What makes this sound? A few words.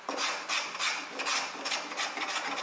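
hand plane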